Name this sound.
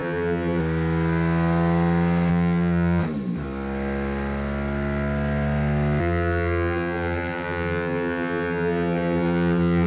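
motorcycle engine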